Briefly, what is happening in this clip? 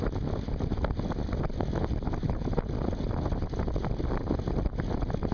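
Wind buffeting the microphone while riding a bicycle, a steady low rumble.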